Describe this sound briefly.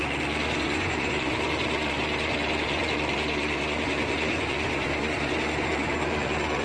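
Tractor-driven Belsaw/Timberking circular sawmill running, its big blade spinning over a steady engine hum.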